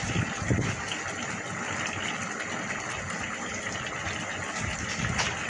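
Tomato-based shrimp caldereta simmering in a pan, the sauce bubbling with many small pops over a steady hum, with a low thump about half a second in.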